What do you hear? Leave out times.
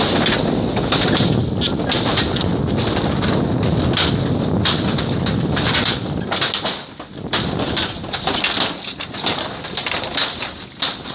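Car tyres rolling slowly over the loose wooden deck planks of a suspension bridge: a low rumble with many irregular knocks and clacks as the boards shift under the wheels.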